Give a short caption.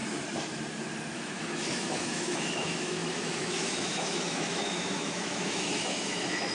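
An E259-series Narita Express train pulling out along an underground station platform, with a steady rolling noise from its wheels and running gear.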